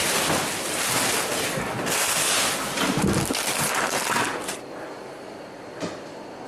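Plastic wrapping rustling and crinkling while the PC case is handled, with a couple of sharp knocks, for about the first five seconds.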